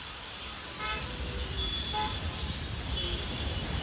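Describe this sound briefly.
Road traffic on a wet city road, with several short horn toots.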